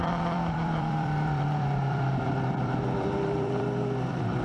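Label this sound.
motorcycle engine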